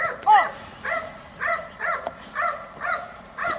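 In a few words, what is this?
dog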